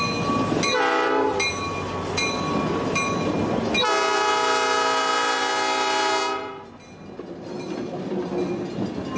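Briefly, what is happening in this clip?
Diesel freight locomotive sounding its multi-chime air horn.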